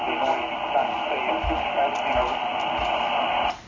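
20-meter single-sideband receiver audio from a ham radio transceiver's speaker: a steady, narrow-band hiss of band noise with a faint voice buried in the static. Near the end the hiss cuts off suddenly, as the receiver goes quiet when the microphone is keyed to transmit.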